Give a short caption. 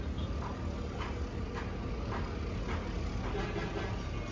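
Steady low rumble of an old street tram and road traffic close by.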